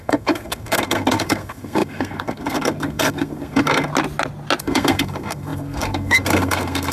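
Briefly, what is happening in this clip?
Irregular sharp metallic clicks and clinks of a socket wrench and extension working the bolts on a scooter's floorboard.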